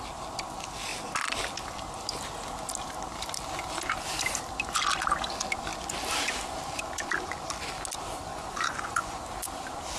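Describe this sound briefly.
Freshwater pearls clicking as they are dropped into a small plastic cup, a few sharp irregular clicks at a time, over a faint steady sound of running water.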